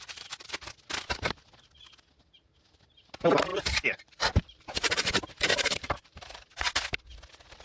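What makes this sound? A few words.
rocks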